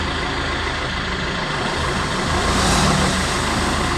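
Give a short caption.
Suzuki S-Cross diesel engine idling steadily at about 1000 rpm, heard from inside the cabin.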